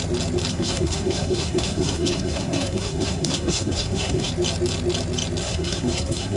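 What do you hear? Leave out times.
CO2 laser engraver working a rubber stamp blank, its head shuttling back and forth with a rapid, even pulsing over a steady machine hum.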